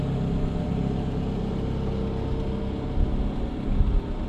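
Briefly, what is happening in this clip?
Jungheinrich TFG 425s LPG forklift engine idling steadily with the truck standing still.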